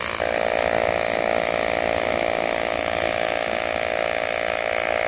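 AC TIG welding arc on aluminium, a steady buzz with a hiss over it. A loud hiss in the first half-second cuts off suddenly before it.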